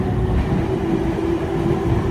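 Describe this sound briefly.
Electric commuter train pulling out of a station and passing close by.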